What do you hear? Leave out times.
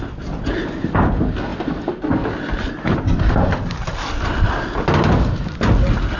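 Irregular knocks, clanks and scrapes on a corrugated sheet-metal roof as a metal stovepipe and a rope-tied sack chimney sweep are handled and someone walks across the roof.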